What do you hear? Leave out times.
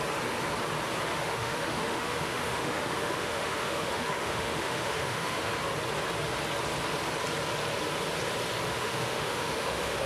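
Chicken legs deep-frying in hot oil in a kadai: a steady, loud sizzle.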